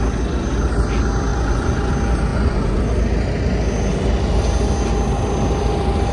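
Steady airport ramp noise: a low rumble with a faint steady whine from jet engines running out on the apron, and wind on the microphone.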